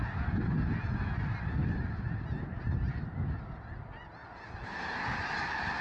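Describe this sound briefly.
A very large flock of snow geese calling all at once: a dense, steady chorus of high-pitched honks.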